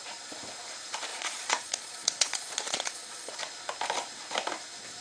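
A run of irregular small crackles and crinkling clicks from handling something in a kitchen, densest from about one to five seconds in.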